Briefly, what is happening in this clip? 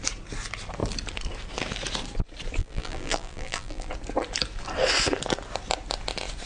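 Close-up eating sounds: biting and chewing a soft cream-filled cake, a steady run of short clicks and smacks.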